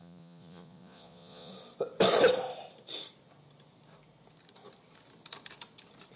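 A person coughs once, loud and short, about one and a half seconds in. In the second half come quick clicks of typing on a computer keyboard.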